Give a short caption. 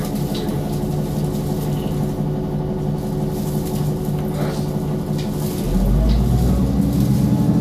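Engine of a NefAZ 5299 city bus heard from inside the passenger cabin, running at low revs with a steady hum as the bus rolls slowly.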